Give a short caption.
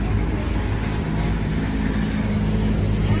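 Steady low hum of a motor vehicle engine running close by.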